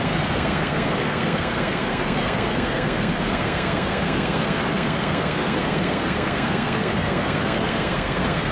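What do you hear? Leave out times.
Huay Mae Khamin waterfall: the steady, even rush of falling water, with no change in level.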